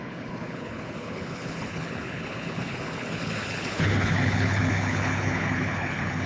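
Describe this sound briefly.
Steady outdoor rumble of engines and machinery.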